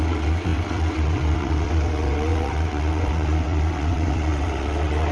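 BOMAG single-drum road roller's diesel engine running steadily as the roller drives over a gravel road, a deep continuous drone.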